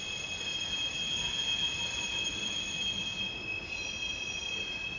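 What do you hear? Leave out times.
Norfolk Southern freight train's steel wheels squealing as its cars roll past.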